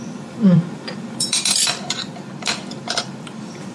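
Metal fork and knife clinking against a ceramic plate as they are set down: a quick cluster of clinks about one and a half seconds in, then two single clicks.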